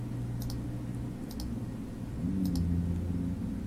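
Three faint computer mouse clicks, about a second apart, over a low steady hum.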